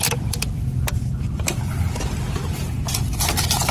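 Plastic litter clicking and clattering against beach stones as a hand picks through it: a string of sharp, irregular clicks over a steady low rumble.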